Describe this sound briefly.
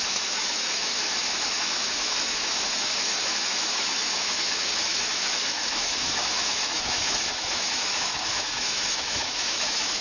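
Live steam miniature locomotive hissing steadily with escaping steam as it rolls along.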